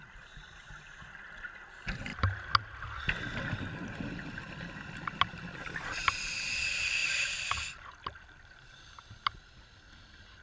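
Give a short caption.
Scuba diver breathing through a regulator underwater.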